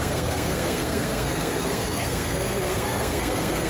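Water cascading from a tall decorative fountain, a steady even rushing splash.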